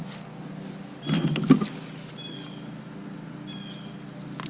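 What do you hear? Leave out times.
Irregular hollow knocks and thumps on a plastic kayak's hull and gear as a caught largemouth bass is handled aboard.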